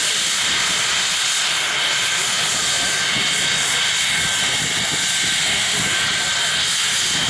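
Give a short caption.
Saab 37 Viggen's Volvo RM8 turbofan running steadily: an even jet whine of several high, unchanging tones over a loud rushing hiss.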